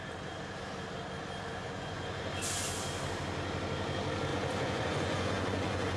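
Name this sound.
diesel locomotive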